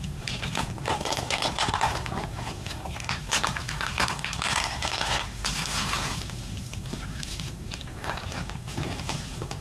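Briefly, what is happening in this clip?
Clear plastic vacuum-pack film crinkling and tearing as a knife slits it and hands peel it off a steak on a tray.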